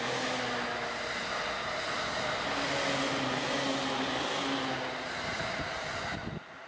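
JR East E231-series electric commuter train accelerating slowly as it passes, with rail and wheel noise over a steady hum from its roof air-conditioners and underfloor equipment. The sound falls away sharply near the end as the last car clears.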